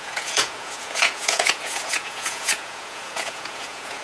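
Trading cards being flipped through by hand, each card slid off the stack and over the others, making a scatter of light clicks and snaps at irregular intervals, the sharpest about half a second in.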